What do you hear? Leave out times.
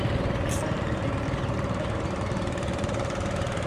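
Sea waves washing against the rocks of a breakwater.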